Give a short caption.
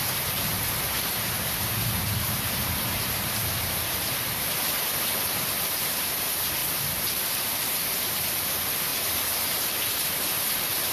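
Steady rain falling on a corrugated roof, an even hiss throughout.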